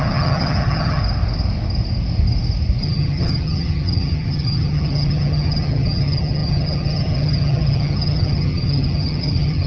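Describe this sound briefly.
Crickets chirping steadily over a low rumble from the approaching train's diesel locomotives, which grows slowly louder.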